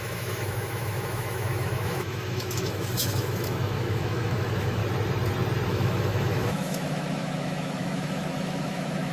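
Water at a rolling boil in a stainless steel wok: a steady low rumble with bubbling. Its tone shifts abruptly about one and a half seconds in and again about six and a half seconds in.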